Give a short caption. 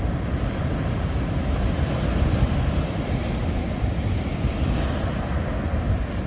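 Ocean surf washing and breaking against a rocky shoreline, a steady rushing wash with a deep rumble and wind on the microphone.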